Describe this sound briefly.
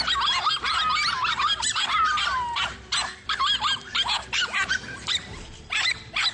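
Several dogs barking and yapping at once in rapid, overlapping, high-pitched barks.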